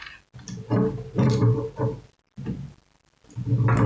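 Plastic K'nex rods and connectors clicking and rattling as they are handled and snapped together, in several short bursts with brief pauses between.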